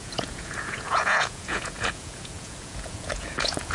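Knife cutting into a fish's stomach: short wet clicks and squelches, with a louder rasping scrape about a second in and a quick run of clicks near the end.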